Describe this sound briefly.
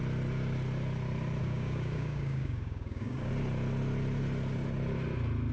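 ATV engine running under way.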